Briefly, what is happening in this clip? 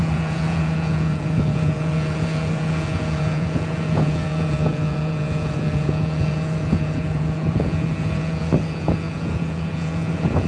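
Snowmobile engine running at a steady cruising speed, one constant drone.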